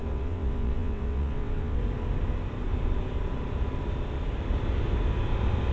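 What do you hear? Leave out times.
Pickup truck engine and road noise heard from inside the cab, with a heavy low rumble.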